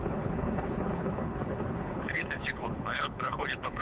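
Distant, steady low rumble of a Proton-M rocket's first-stage engines during ascent, with sharper crackling sounds in the second half.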